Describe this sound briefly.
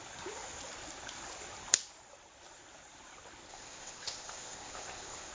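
Shallow stream running steadily, broken by about five sharp cracks of dry sticks, the loudest sounds, spread irregularly through it.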